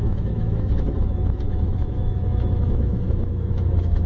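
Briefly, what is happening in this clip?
Scania K410 coach's rear-mounted six-cylinder diesel engine running steadily under way.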